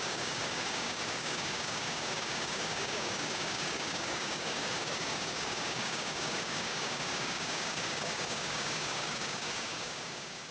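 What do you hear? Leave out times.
Steady rushing of the river and waterfall at Brooks Falls.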